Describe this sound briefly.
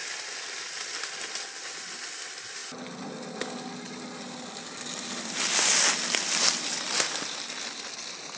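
Traxxas TRX-4 G500 RC crawler on RC4WD Mickey Thompson Baja MTZ tyres driving over dry leaf litter and twigs, the tyres crunching and crackling through the leaves.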